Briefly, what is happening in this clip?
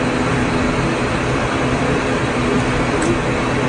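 ATR 72-600 turboprop engines and propellers running at low taxi power, heard inside the cockpit as a steady low hum with a few steady tones.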